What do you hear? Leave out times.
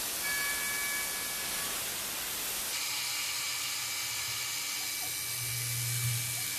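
CNC milling machine cutting aluminum under a mist-coolant sprayer: a steady air hiss from the mist coolant with several high, steady whines from the machine that switch in and out as the cut changes.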